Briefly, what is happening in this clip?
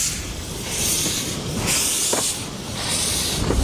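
Replica of Förstlingen, Sweden's first steam locomotive, puffing as it moves slowly off with a carriage.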